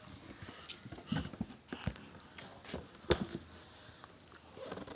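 Light scattered taps and knocks from a baby's hands on a wooden table top, with one sharp knock about three seconds in.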